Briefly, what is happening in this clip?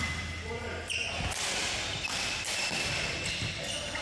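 Badminton rally.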